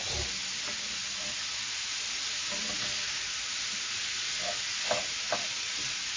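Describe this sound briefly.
Minced beef and red pepper strips sizzling steadily in a non-stick frying pan, stirred with a wooden spatula that knocks and scrapes against the pan now and then.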